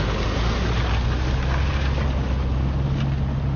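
Mercedes-Benz SL convertible driving through a shallow ford: its tyres splash and hiss through the water over a low, steady engine note.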